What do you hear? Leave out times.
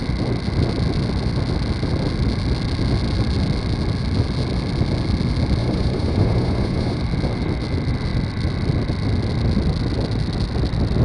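Motorcycle cruising at a steady road speed: engine, tyre and wind noise rushing over the microphone, even and unbroken.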